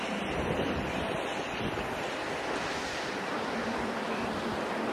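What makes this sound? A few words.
wind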